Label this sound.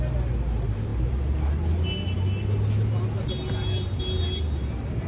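spoon and bowl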